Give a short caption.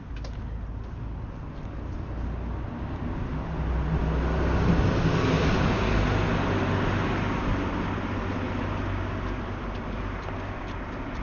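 A motor vehicle passing on the street.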